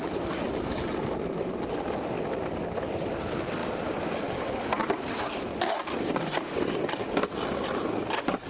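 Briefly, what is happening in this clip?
Skateboard wheels rolling steadily over pavement with a continuous rumble and a few sharp knocks along the way.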